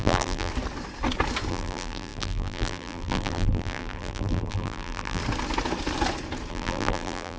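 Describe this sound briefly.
Evil Wreckoning full-suspension mountain bike ridden fast down a dry, rocky trail: tyres rumbling and crunching over dirt and stones, with frequent sharp knocks and clatter as the bike hits rocks and roots. A low wind rumble on the helmet camera's microphone runs under it.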